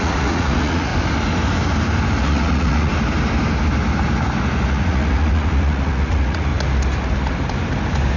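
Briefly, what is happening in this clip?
Steady city road traffic: a continuous low rumble and tyre hiss of cars passing on a busy roundabout.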